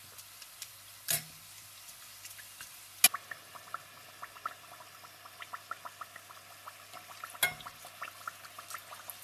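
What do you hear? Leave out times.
Samosas deep-frying in hot oil: a steady bubbling sizzle full of small crackles. A few sharper knocks stand out, about four of them.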